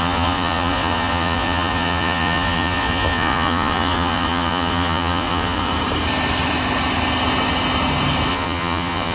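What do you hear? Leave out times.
Electric heat gun running, a steady rush of blown air with a faint constant whine.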